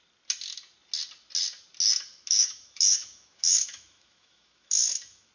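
Ratcheting box-end wrench clicking through about eight short back-strokes, roughly two a second, with a pause before the last one, as it tightens a brass boost-reference hose-barb fitting into an aluminum intake manifold.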